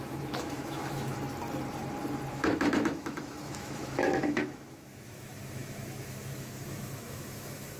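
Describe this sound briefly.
Beef pieces with onions sizzling in a pan as they are stirred with a spoon.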